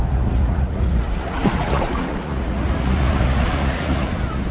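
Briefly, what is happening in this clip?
Sea surf breaking and washing on the beach, with wind buffeting the microphone as a steady low rumble.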